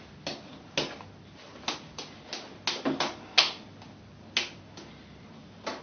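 A toddler's wet, soapy hands clapping together and slapping at bath foam: about a dozen sharp, irregular slaps, thickest and loudest in the middle.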